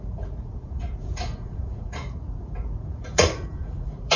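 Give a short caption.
Hand ratchet and sockets working bolts out of a Wheel Horse tractor frame: scattered metal clicks and clinks.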